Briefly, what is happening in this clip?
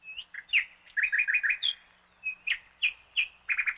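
Bird chirping.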